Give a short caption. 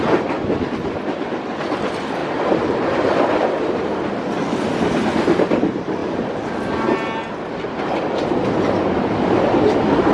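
A freight train of autorack cars passing directly below, its wheels and cars rumbling and clattering loudly over the rails.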